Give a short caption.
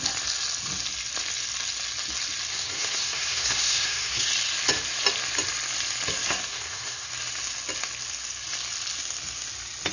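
Tempering of mustard seeds, fennel, dried red chillies, curry leaves and chopped onions sizzling in hot oil in a frying pan while being stirred with a metal spoon, with scattered sharp clicks.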